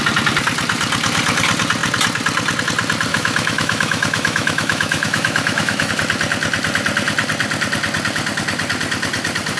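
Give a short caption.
Quick G1000 two-wheel hand tractor's diesel engine running steadily with a rapid chug while plowing a flooded rice paddy.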